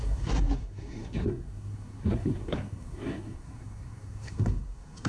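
Quarter-inch plywood sheets being handled on a workbench: several knocks and scrapes of wood against wood as a sheet is picked up and moved, over a steady low hum.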